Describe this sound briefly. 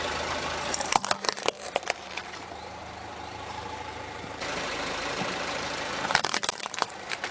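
Car engine running slowly as its tyre rolls over plastic toys.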